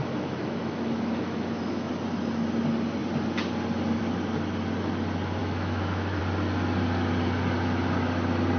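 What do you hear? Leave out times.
A train hauled by a JNR Class DE10 diesel-hydraulic locomotive approaches and passes.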